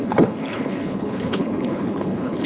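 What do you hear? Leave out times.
Fishing reel being cranked as a rockfish is reeled up from the bottom, its gears whining in a pitch that wavers up and down and pulses with each turn of the handle.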